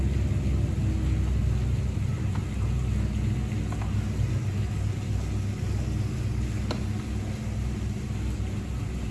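A steady, loud low mechanical rumble with a faint hum in it, with a faint click about six and a half seconds in.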